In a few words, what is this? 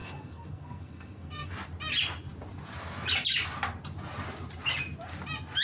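parrot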